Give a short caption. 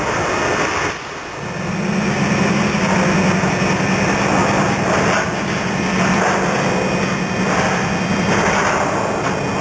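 Rotary coal car dumper at work.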